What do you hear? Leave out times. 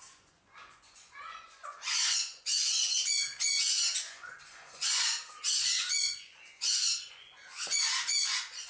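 Congo African grey parrot tearing and chewing a cardboard cereal box with its beak: many short ripping and crunching noises in irregular clusters. The parrot also calls here and there.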